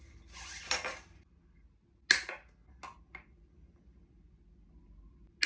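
A short creaking rustle about half a second in, then a few sharp mechanical clicks: the loudest a little before halfway, two fainter ones soon after, and another sharp one near the end.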